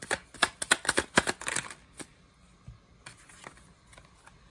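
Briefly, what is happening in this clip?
A deck of tarot cards being shuffled by hand.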